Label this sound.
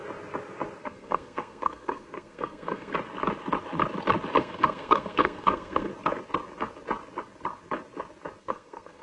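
horse hooves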